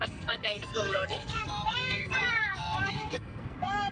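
People's voices inside a moving car over a steady low rumble of road noise; the voices stop near the end.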